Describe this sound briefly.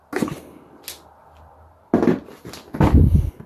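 A cardboard tablet box being handled while its seal stickers are slit with a small pointed tool: a few short scratchy clicks.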